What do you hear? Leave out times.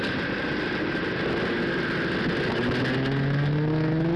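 1979 Arctic Cat El Tigre 6000 snowmobile's two-stroke engine running loud at speed.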